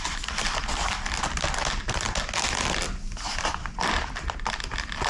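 Hands working a foam RC plane's wing onto its fuselage: rustling and scratchy creaking of foam and wires as the wires are pulled into the fuselage, with a sharper knock about four seconds in.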